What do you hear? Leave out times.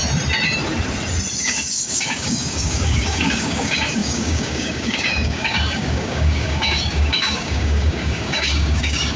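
Freight train of autorack cars rolling past: a steady rumble of wheels on rail with frequent clanks and rattles from the cars.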